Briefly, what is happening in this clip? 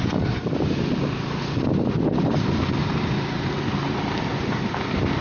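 Motor scooter engine running as it rides along.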